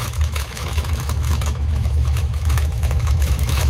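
Thin plastic wrapper film crinkling and crackling in quick, irregular clicks as it is pulled out from a sheet of seaweed, over a low steady hum.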